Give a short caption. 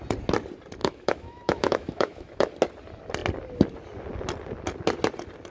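Consumer fireworks going off.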